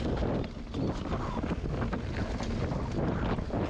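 Mountain bike riding fast down a dirt forest trail: wind rumbling over the camera's microphone, with tyres rolling on dirt and frequent short knocks and rattles from the bike over bumps.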